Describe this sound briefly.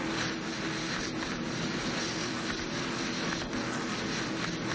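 NASCAR stock cars' V8 engines running flat out as the cars pass close by.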